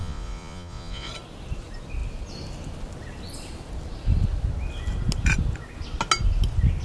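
Metal fork and spoon clinking and scraping against a ceramic plate while pulling apart boiled chicken, with a few sharp clinks, most of them in the second half.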